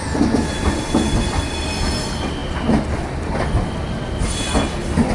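Brand-new LHB passenger coaches rolling slowly past on arrival: a steady wheel-on-rail rumble with irregular knocks as the wheels cross rail joints, and a thin high wheel squeal above it.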